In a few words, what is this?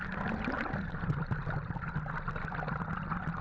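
underwater water noise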